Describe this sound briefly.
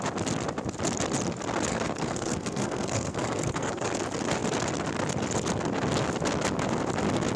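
Wind buffeting the microphone of a phone filming from a moving vehicle, over the vehicle's steady running noise.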